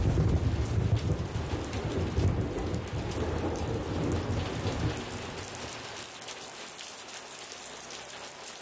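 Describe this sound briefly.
Steady heavy rain falling in a thunderstorm.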